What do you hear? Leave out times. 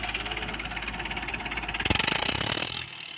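Old Hindustan diesel tractor engine running with a rapid, even knocking beat.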